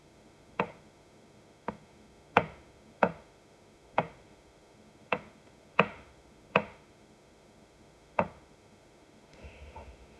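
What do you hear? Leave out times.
Repeated sharp clicks, close to the microphone.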